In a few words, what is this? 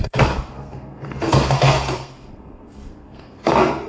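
toy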